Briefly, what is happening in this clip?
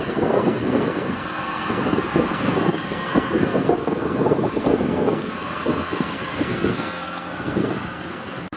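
Kubota DC-105X tracked combine harvester running as it moves across a rice field, a steady diesel machine noise.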